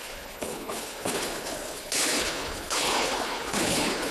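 Steel swords striking shields and plate armour in armoured sparring: about six heavy blows, a little under a second apart, each ringing out with a long echo in a large hall.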